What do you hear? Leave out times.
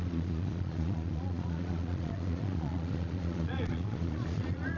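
A steady low rumble, with indistinct voices of people talking faintly over it.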